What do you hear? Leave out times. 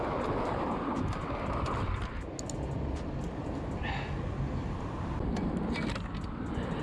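Wind rushing over a GoPro's microphone as a Gios FRX mountain bike rolls over asphalt.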